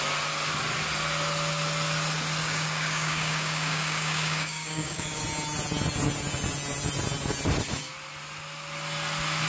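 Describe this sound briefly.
Electric angle grinder spinning up and cutting into a thin perforated stainless-steel cutlery caddy, a bright grinding hiss over the steady motor hum. The cutting breaks off and resumes several times as the grinder is lifted and put back to the metal.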